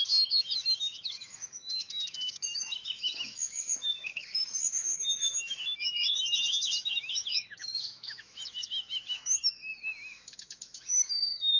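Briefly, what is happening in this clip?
A caged tledekan laut (mangrove blue flycatcher) singing: runs of fast, high twittering phrases with quick rising and falling notes, broken by short pauses, with little clicks and flutters among them.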